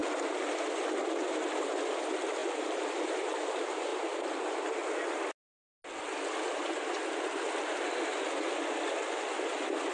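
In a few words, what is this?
river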